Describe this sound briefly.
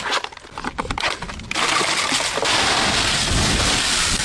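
Pringles potato crisps crunching and cracking as they are tipped out of their cans and crushed into crumbs by hand: a long, dense run of crackling with many sharp clicks and snaps.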